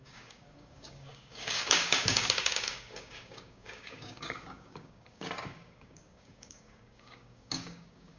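Clatter of a scooter wheel and metal tools being handled on a table: a loud rattling scrape about one and a half seconds in lasting about a second, then a few scattered clicks and metal taps.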